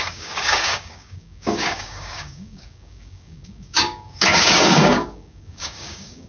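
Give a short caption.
Short straw hand broom sweeping dust off a packed-clay ledge in a series of brushing strokes.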